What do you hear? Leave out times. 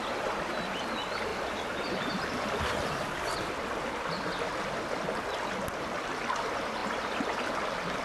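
Shallow forest stream running steadily over its bed, a constant trickling, with a few faint high chirps now and then.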